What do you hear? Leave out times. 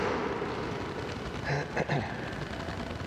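Steady low rumbling background noise, with a few knocks and a light clink as objects are handled on an altar.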